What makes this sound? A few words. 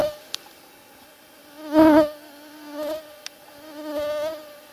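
mosquito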